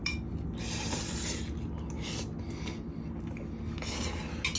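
Ramen noodles being slurped from a bowl, in two stretches, with a fork clinking against the bowl a couple of times, over a steady low hum.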